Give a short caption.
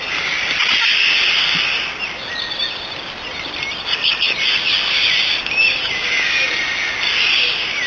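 Scattered bird calls and thin chirps.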